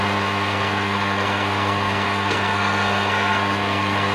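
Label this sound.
lathe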